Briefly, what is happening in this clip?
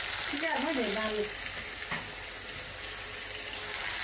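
Chopped tomato and onion sizzling steadily in hot oil in an iron kadai.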